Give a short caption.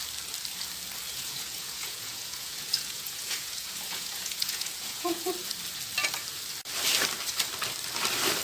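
A steady crackling hiss with scattered rustles and knocks from a plastic sack being handled.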